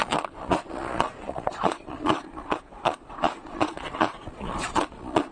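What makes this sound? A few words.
ice chewing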